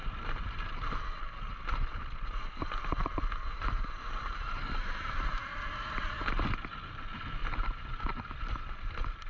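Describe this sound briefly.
Talaria Sting electric dirt bike riding along a rough dirt trail: a steady whine from the electric drivetrain over the rumble of tyres on dirt and wind on the microphone, with frequent knocks as it goes over bumps.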